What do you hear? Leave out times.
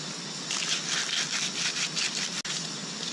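Steady hiss.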